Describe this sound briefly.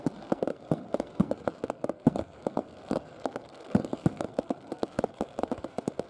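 Aerial firework shells bursting overhead in quick succession: a continuous run of sharp bangs mixed with the dense crackling of glitter stars.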